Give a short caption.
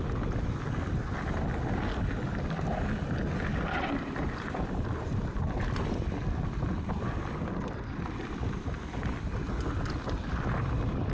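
Wind buffeting the microphone of a bike-mounted action camera while riding a mountain bike down dirt singletrack, with steady tyre rumble and scattered clicks and rattles from the bike over the rough trail.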